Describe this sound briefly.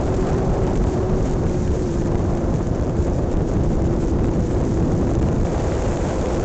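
Onboard sound of a radio-controlled airplane in flight: heavy wind rush over the microphone, with the steady drone of its motor and propeller, whose pitch eases slightly lower over the stretch.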